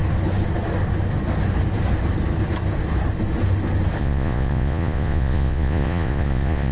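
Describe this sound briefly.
Diesel locomotive running at speed, heard from its front end: a steady engine and running noise with the wheels clicking over the rail joints.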